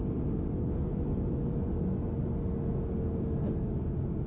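Inside a sports car's cabin at highway speed: steady road and engine noise with a faint, even engine drone.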